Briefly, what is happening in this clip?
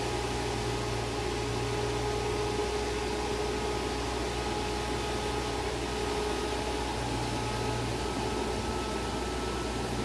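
Electric inflation blower running steadily, a constant whirring hum with a steady whine, as it blows up an inflatable photo booth dome.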